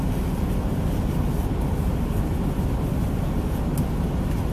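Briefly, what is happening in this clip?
Steady low rumble of an idling semi-truck's diesel engine heard from inside the cab.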